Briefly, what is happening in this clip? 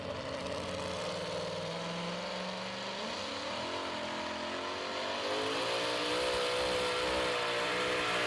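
Supercharged engine of a modified two-wheel-drive pulling truck idling with a low steady note.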